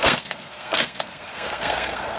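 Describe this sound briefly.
Shotgun fired in fast strings at steel targets, the steel ringing after the hits.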